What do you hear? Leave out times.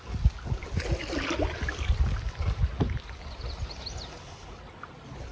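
Canoe paddling: occasional splashes and drips from paddle strokes and water on the hull.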